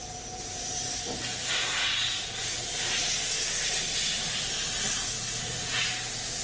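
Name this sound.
hiss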